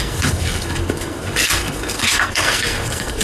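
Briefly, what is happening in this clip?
Hand mixing a crumbly milk-powder and powdered-sugar dough in a steel plate.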